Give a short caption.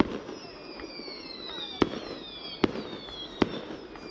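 Fireworks display: a rapid series of sharp bangs throughout.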